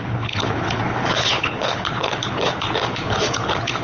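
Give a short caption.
Crunching and chewing of raw cucumber: a steady run of wet, crackly chewing with a few louder crisp bites into the cucumber flesh spaced through it.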